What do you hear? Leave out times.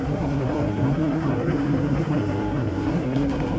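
JIB 21106 drum sander running steadily with its chip extractor, a constant even hum.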